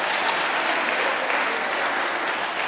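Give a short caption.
Church congregation applauding in response to the sermon.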